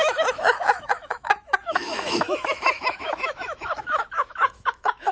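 People's voices, with laughing and snickering mixed into indistinct talk.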